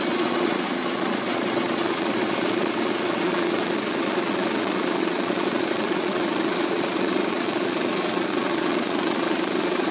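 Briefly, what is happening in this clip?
Gasoline engine of a portable band sawmill running steadily as the band blade is pushed through a log.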